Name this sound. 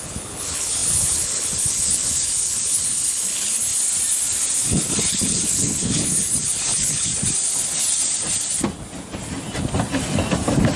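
steam locomotive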